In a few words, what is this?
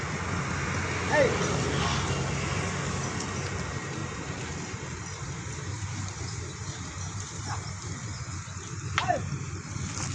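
ambient noise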